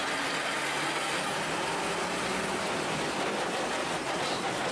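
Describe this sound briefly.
Heavy road traffic with diesel truck engines running.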